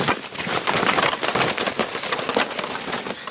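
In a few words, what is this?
fabric rustling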